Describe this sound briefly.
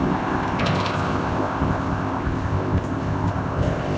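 Steady running noise of a Hong Kong double-decker tram in motion, heard from its upper deck.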